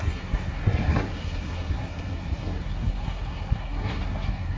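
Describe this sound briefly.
Dennis side-loader garbage truck running at the kerb while its automated arm lifts a wheelie bin, a steady low engine rumble.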